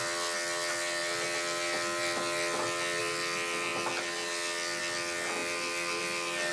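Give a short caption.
Corded electric dog clippers running with a steady buzzing hum as they shave through a heavily matted coat.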